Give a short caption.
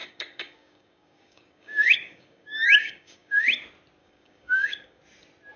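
Young Indian ringneck parakeet whistling: several short chirps that sweep sharply upward.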